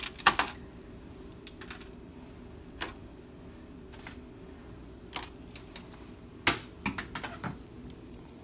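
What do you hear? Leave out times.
Foil sample trays clinking and scraping as they are lifted off a metal wire oven rack and set down.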